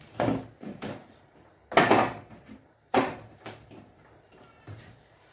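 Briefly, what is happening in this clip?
Food items being handled and set onto the shelves and into the plastic door bins of a refrigerator: irregular rustling and knocks.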